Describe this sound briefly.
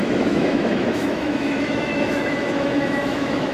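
BNSF intermodal freight train's double-stack and container cars passing, their steel wheels rolling on the rails in a steady, unbroken rumble.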